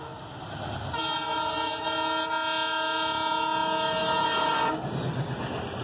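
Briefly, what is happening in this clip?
WDM-3D diesel-electric locomotive sounding its horn.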